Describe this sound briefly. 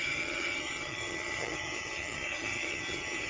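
Electric hair clippers running with a steady buzz while cutting hair.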